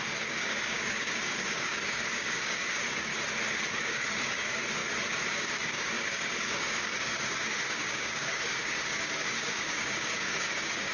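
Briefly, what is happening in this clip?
Wooden slats of a dog slat mill rattling steadily as a dog runs on it, a fast, even clatter with no break.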